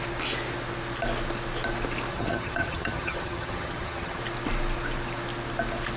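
Wooden spoon scraping and clicking against a bowl while scooping soft egg and rice, with wet chewing and mouth sounds, over a steady low hum.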